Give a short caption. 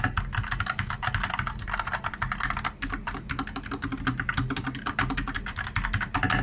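Fantech Maxfit61 (MK-857) 60% mechanical keyboard with Outemu Red linear switches being typed on quickly and continuously, making a dense stream of keystroke clacks.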